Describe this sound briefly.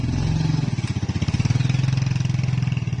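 Small motorbike engine running with fast, even firing pulses.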